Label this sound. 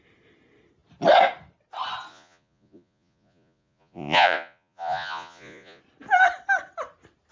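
dog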